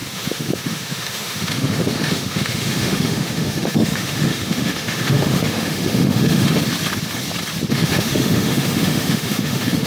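Alpine snowboard running and carving on snow: a continuous scraping rush that swells and eases in waves, with wind buffeting the microphone and a few sharp knocks.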